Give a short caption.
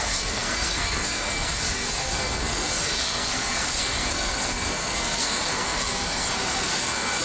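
Steady whine of jet aircraft engines, a constant noise with a few high held tones over a low buffeting rumble of wind on the microphone.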